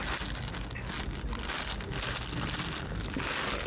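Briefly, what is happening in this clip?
Dry cat kibble poured from a plastic bottle onto concrete: pellets rattling and scattering in several short bursts.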